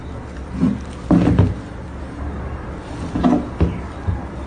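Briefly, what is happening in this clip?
Handling noise from a pair of chunky rubber-soled sneakers being lifted, turned and set down on a table: a few short, soft knocks and rustles.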